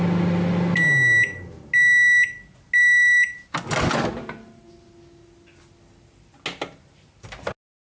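Microwave oven finishing its cycle: its low running hum winds down and three beeps sound about a second apart, signalling that it is done. A loud clunk follows, then two faint clicks near the end.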